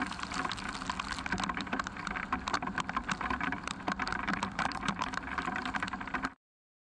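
Rain and wind noise on a motorcycle rider's wet microphone, loud and full of constant crackles over a faint engine drone. The rain has spoiled the recording. The audio cuts to dead silence about six seconds in.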